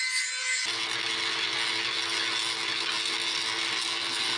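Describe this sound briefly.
Hand-held rotary tool running at a steady high whine while its cutting bit grinds into a brass key, with a few short dips as the bit eases off the metal.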